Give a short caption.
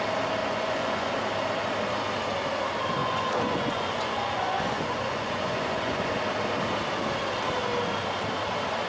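Engine of a 20,000 lb propane-fuelled forklift running steadily while it holds a heavy load, its note wavering slowly in pitch.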